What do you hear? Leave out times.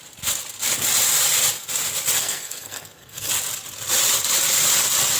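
Thin plastic freezer bag crinkling and rustling as it is handled and filled with fresh strawberries by hand, in an irregular run of small crackles.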